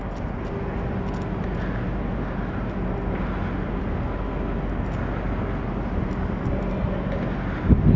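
Steady low mechanical hum of the city at night with a faint held tone, like a distant engine or machinery. Wind starts buffeting the microphone near the end.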